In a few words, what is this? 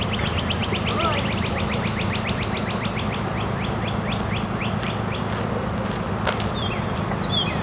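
bird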